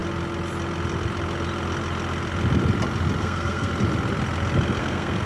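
A Scania tipper truck's diesel engine running at low revs as the truck creeps on the ramps of a lowboy trailer. From about halfway in the engine note grows louder and more uneven as it takes load.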